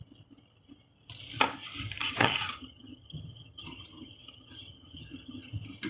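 A utensil clinking and scraping against a plate as fried bondas are tipped onto it, in a burst of about a second roughly one and a half seconds in, with one more sharp clink near the end. A faint steady high-pitched whine runs underneath.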